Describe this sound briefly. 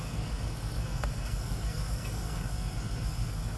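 End-cab diesel switcher locomotive's engine running steadily with a deep low rumble as it pulls slowly away.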